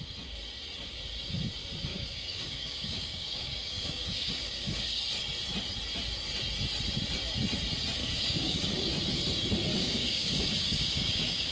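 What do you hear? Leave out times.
SECR P class 0-6-0 tank locomotive 'Bluebell' running slowly into a station with its coaches. A steady hiss of escaping steam grows louder as it nears, over the low rumble and knocking of its wheels on the rails.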